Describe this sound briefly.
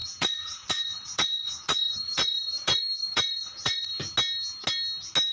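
Hand hammer forging a sword blade of leaf spring steel on an anvil.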